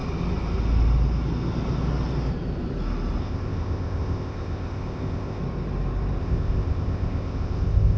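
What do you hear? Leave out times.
Semi-truck's diesel engine running, heard from inside the cab as the truck drives slowly off: a steady low rumble that swells and eases with the throttle.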